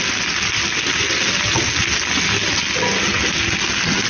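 Flour-coated marinated chicken pieces sizzling steadily in oil in a grill pan on medium heat, with a few light clicks and pops as metal tongs turn the pieces.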